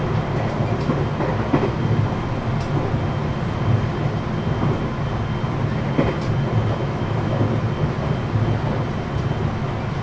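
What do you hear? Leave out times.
Running sound of a 521 series electric multiple unit heard inside the motor car KuMoHa 521-6: a steady low rumble of wheels on rail with scattered clicks over rail joints.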